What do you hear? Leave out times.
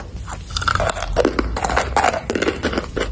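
Close-miked biting and chewing of dry edible clay lumps: a dense run of irregular crisp crunches and crumbling.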